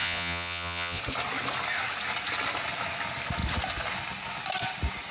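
Hot water and ramen noodles pouring from an enamel saucepan into a plastic mesh strainer in a stainless steel sink: a steady splashing and draining rush that slowly tapers off. A single sharp clack near the end.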